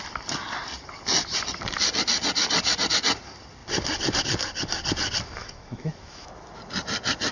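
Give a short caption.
Folding pruning saw, a Bahco Laplander, cutting through a conifer log with fast back-and-forth rasping strokes.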